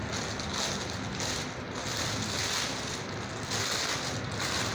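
Crinkling and rustling of an Easter egg's metallic plastic wrapper being handled and pulled open, in several short bursts.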